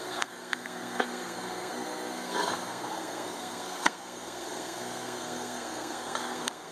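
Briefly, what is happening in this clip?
A steady mechanical hum, like a running fan or motor, with about seven short sharp clicks scattered through it.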